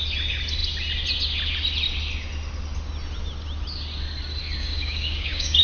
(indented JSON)
{
  "title": "Morasko, road towards the nature reserve - forest matrix",
  "date": "2015-06-04 05:01:00",
  "description": "early morning forest ambience of the Morasko nature reserve. due to early hour there is not much impact of the local traffic. the diversity of bird calls is amazing. some of the calls can be heard only around this hour.",
  "latitude": "52.48",
  "longitude": "16.90",
  "altitude": "116",
  "timezone": "Europe/Warsaw"
}